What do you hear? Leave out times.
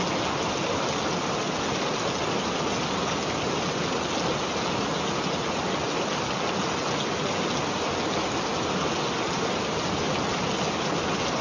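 Steady, even hiss like falling rain, unchanging throughout.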